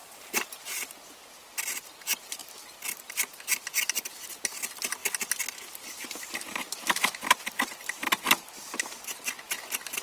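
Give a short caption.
A hand carving chisel paring and scraping a wooden kuksa blank held in a vise: a run of short, irregular cutting strokes and scrapes.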